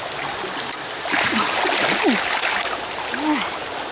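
Bamboo fishing spear jabbed into a shallow river, with one sharp splash about one and a half seconds in, over the steady rush of flowing water.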